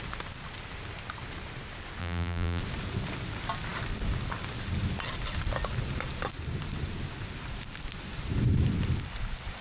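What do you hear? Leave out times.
Open wood cooking fire hissing and crackling under a wok and a pot of rice, with scattered clicks and a low rumble.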